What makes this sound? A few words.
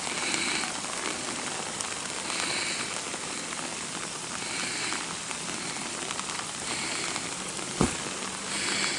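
rain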